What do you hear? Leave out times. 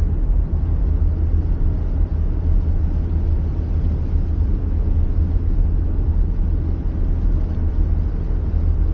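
Car driving in the rain: a steady low rumble of road and engine noise, with little hiss on top.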